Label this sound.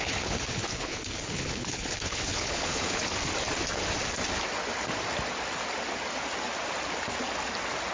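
stream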